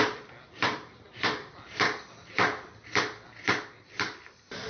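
Chef's knife slicing a carrot into thin rounds on a plastic cutting board: eight even chops, nearly two a second, stopping shortly before the end.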